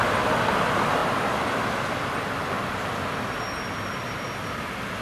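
Road traffic crossing a level crossing: cars and a refuse truck driving by with steady engine and tyre noise that eases slightly toward the end.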